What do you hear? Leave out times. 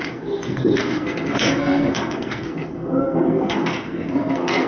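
Light handling noises of a small LED driver circuit board and a soldering iron on a desk: a few sharp clicks and taps.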